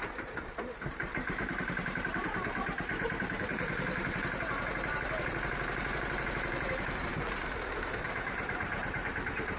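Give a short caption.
Diesel farm tractor engine running steadily.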